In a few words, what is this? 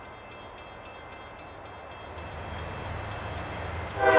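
diesel locomotive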